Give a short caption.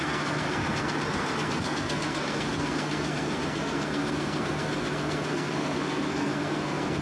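Electric multiple-unit train giving a steady low electrical hum over an even rumble.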